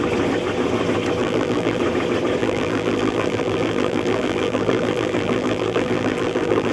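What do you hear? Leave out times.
Maytag MVWP575GW commercial top-load washer spinning at speed in its drain-and-spin cycle, an even motor-and-tub hum with a steady whir. The load is a heavy hardback phone book, a deliberately unbalanced load, yet the spin runs steadily without knocking or banging.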